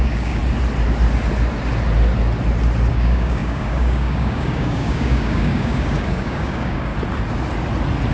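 Steady low rumble of vehicle and road noise.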